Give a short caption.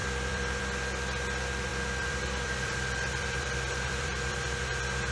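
Engine of a tracked utility trencher running steadily, with a steady high whine over its drone.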